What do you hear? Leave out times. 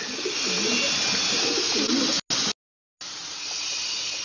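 A flock of domestic pigeons cooing over and over over a steady hiss.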